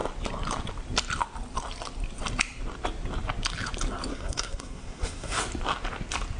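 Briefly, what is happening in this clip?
A person chewing and biting seasoned meat and vegetable skewers, with many small clicks and crunches of mouth sounds throughout.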